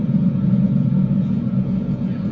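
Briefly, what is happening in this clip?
A Keio Line electric train running through a subway tunnel, heard from inside the car: a steady low rumble of wheels on rail and traction motors.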